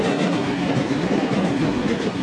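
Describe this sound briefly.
Two steam-hauled passenger trains running side by side on parallel tracks, heard from an open carriage window: a steady, loud rush of wheels on rails and passing air, with a steady hum underneath.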